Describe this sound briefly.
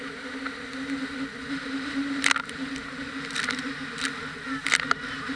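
A towing motorboat's engine drones steadily while an inflatable banana boat is pulled fast over choppy water, with rushing water and spray. Scattered sharp slaps and ticks come from water hitting the boat and camera.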